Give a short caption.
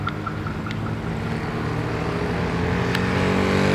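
Road traffic driving over a level crossing: cars and a van pass one after another.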